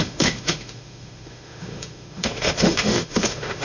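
Hands handling a large cardboard box, making faint scattered clicks and taps on the cardboard: a few in the first second, then a pause, then a quick run of them in the second half.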